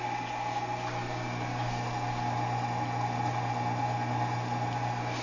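Multo cooking robot running its deep-clean program, its motor humming steadily while it stirs soapy water in the stainless-steel bowl; the hum gets slightly louder about half a second in.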